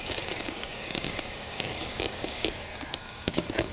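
Cast vinyl wrap film crackling and crinkling as it is stretched and worked by hand around a golf car's side panel, a run of sharp crackles that grows thicker near the end, over the steady hiss of a heat gun.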